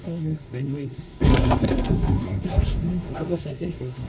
Kochel am See, Deutschland - Talfahrt mit der Herzogstand Seilbahn - in the cable car
Kurz vor Sonnenuntergang. In der Kabine dicht gedrängt Menschen aus verschiedenen Ländern. Fahrtgeräusch, Stimmengewirr, Jackenrascheln, gemeinsames Stöhnen beim Überqueren der Seilbahnstütze. Warten und Öffnen der Türen. Verabschieden. Ausgang
Descent with the Herzogstand cable car shortly before sunset. In the gondola crowded people from different countries. Riding noise, babble of voices, rustling jackets, moaning together when crossing the cable car support. Waiting and opening the doors. Goodbye. Exit.
Germany